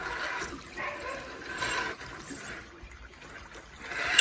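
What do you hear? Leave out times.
RC rock crawler truck creeping over loose creek stones in several short bursts of driving, tyres and chassis scraping rock.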